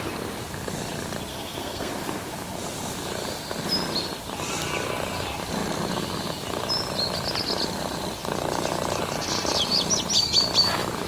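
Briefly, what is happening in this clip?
A calico cat purring steadily while being petted.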